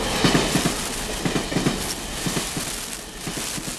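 Amtrak Amfleet passenger coaches rolling past close by, their wheels clicking over the rails in quick clusters about once a second. The rumble fades toward the end as the train draws away.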